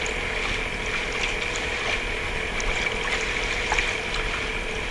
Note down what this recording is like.
contact mic at the hull of the boat, the city, the country & me: july 26, 2012